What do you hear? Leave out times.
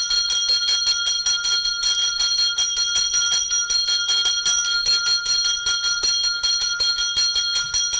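Temple bell rung rapidly and without pause.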